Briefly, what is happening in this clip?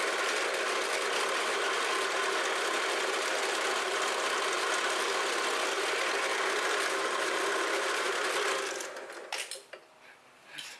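Bench drill press motor and chuck running steadily at speed with nothing in the chuck.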